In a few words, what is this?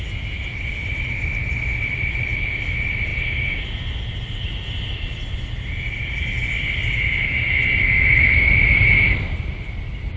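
animal call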